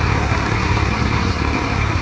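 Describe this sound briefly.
Komatsu PC71 excavator's diesel engine idling steadily.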